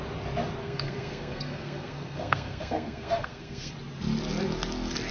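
A few light clinks of a spoon against a glass jar over background voices. Then, about four seconds in, chicken satay skewers start sizzling over a charcoal grill with a steady hiss.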